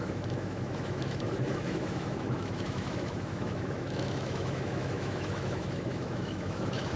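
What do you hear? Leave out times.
Sailboat under way: a steady low drone from its inboard engine, with wind buffeting the microphone and water rushing past the hull.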